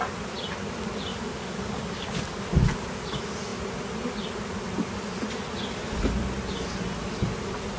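Swarm of honey bees buzzing steadily as they fly around an open hive box, just after a package of bees was shaken in. A single dull knock about two and a half seconds in, and a low rumble in the last couple of seconds.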